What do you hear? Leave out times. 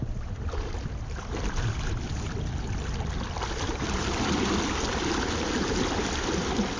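Legs wading through a fast, clear river, the water splashing and sloshing around them over the steady rush of the current.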